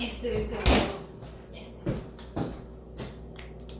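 A refrigerator being shut, with one loud thump about a second in, followed by a few lighter knocks and handling sounds.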